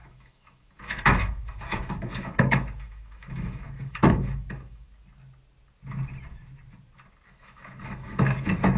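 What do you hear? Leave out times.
Rainbow lorikeets screeching.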